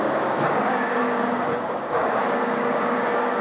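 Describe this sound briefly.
Milling machine spindle running free at about 400 RPM before the cut, a steady mechanical whir with a constant tone.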